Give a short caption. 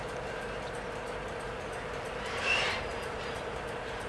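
Double-stack intermodal freight train rolling past: steady rumble of wheels on rail with a steady hum, and several short, louder bursts of clanking or squealing from the passing cars.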